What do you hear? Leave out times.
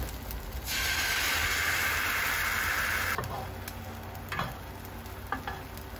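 Food sizzling in a frying pan while it is stirred, as a steady hiss.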